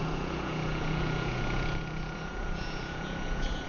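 Outdoor ambience with the steady rumble of a motor vehicle running nearby. Its low engine hum fades about halfway through, under a faint steady high-pitched tone.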